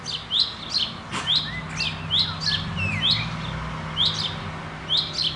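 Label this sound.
bird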